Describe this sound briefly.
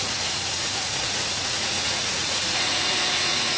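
Belt sander running, grinding a cast aluminium block against its abrasive belt.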